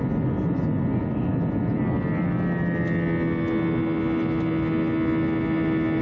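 Airbus A321's jet engines heard from inside the cabin during the climb after takeoff: a loud, steady rumble with humming tones, and a stronger steady hum that comes in about two and a half seconds in.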